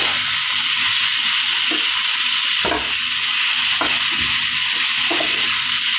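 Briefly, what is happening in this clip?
Fried chicken pieces, onion and capsicum sizzling in sauce in a pan over a high flame while a spatula stirs them, with scattered light taps and scrapes of the spatula against the pan.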